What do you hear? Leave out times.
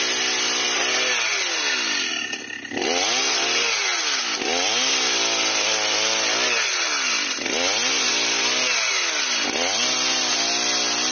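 Two-stroke chainsaw at high revs ripping boards lengthwise.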